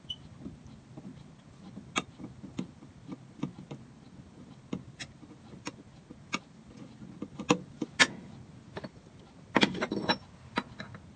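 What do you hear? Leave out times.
A metal teaspoon clinking against a cup while milk is stirred into tea: scattered light taps.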